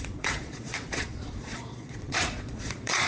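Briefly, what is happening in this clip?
A deck of tarot cards being shuffled by hand: a string of short, irregular card slaps and riffles.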